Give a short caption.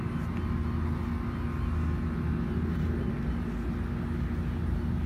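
Steady low outdoor background rumble with a faint constant hum. There are no distinct sounds in it.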